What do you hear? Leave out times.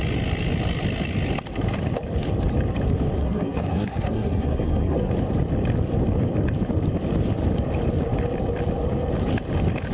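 Mountain bike riding a dry dirt trail, heard from a handlebar-mounted camera: a loud, steady rumble of wind on the microphone and tyres rolling over dirt, with frequent small knocks and rattles from bumps.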